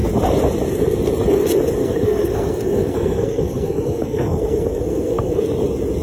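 Steady low rumble of wind buffeting a phone microphone carried at a run.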